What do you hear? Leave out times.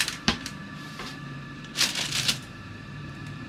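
Crisp, freshly baked bread sticks handled on a parchment-lined baking tray: irregular dry clicks and crackles as the hard toasted sticks are picked up, knocked together and set down on the paper, in clusters.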